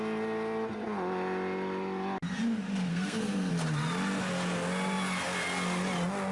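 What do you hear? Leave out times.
Renault Clio rally cars' four-cylinder engines revving hard on a hillclimb, the pitch climbing and dropping repeatedly with gear changes and lifting for bends, over several separate passes.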